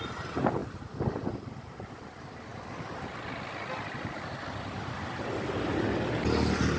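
Road traffic: cars and trucks driving by on the street, with a couple of short knocks about half a second in and a vehicle engine getting louder near the end.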